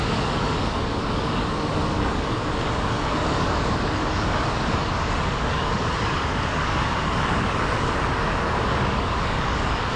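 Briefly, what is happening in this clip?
Steady outdoor city street noise: a low, continuous rumble of road traffic.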